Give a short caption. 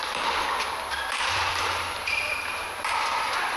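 Badminton doubles rallies: rackets repeatedly striking the shuttlecock with sharp hits, and players' shoes squeaking on the court mat, with voices in between.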